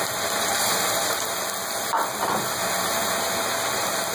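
Pakoras deep-frying in hot oil in an iron karahi: a steady sizzle. A sharp click comes a little past one and a half seconds in, with a fainter one just after.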